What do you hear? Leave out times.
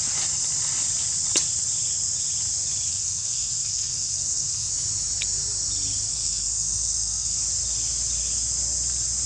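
Steady, high-pitched drone of insects.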